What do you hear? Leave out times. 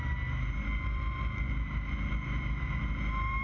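Street stock race car running at racing speed, heard from inside the cockpit: a deep engine rumble under a high whine.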